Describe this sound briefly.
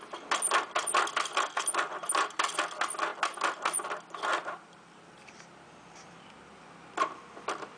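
A plastic children's pop-up activity toy being worked by hand: two runs of rapid clicking and rattling as its buttons and twist dial are operated.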